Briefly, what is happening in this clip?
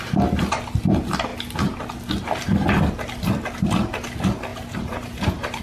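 Great Dane chewing and gnawing a raw deer shank bone: irregular crunching and clicking of teeth on bone and meat.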